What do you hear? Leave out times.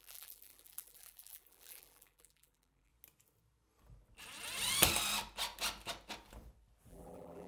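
Cordless drill driving screws into a door to fit a pull handle.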